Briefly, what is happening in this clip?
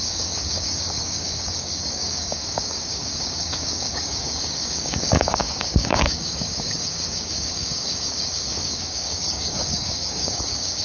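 A steady, high-pitched insect chorus.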